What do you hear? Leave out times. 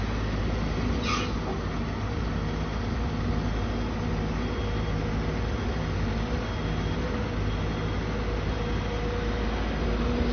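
Sumitomo SH210-6 hydraulic excavator's diesel engine running steadily under working load, its note dipping briefly now and then.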